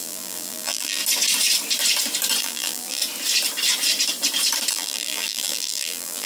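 Spatula stirring and scraping a sofrito of diced onion and bell pepper frying in butter in a frying pan, a fast run of scraping strokes from about half a second in until shortly before the end.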